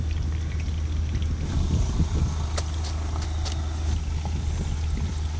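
Boondi frying in a pan of hot oil, the sizzle and trickle sitting under a steady low mechanical hum, with a few light clicks.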